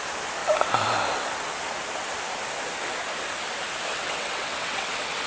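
Steady outdoor background hiss, even and unchanging, with a brief cluster of clicks and a short low sound about half a second in.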